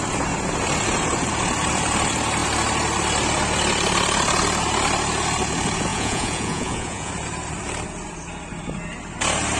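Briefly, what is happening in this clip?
Sonalika 50 RX Sikandar tractor's diesel engine running steadily under load while driving a Shaktiman rotavator through flooded paddy mud.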